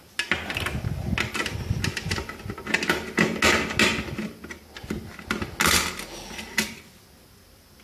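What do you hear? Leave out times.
Small precision screwdriver turning out Phillips screws from a thin metal casing.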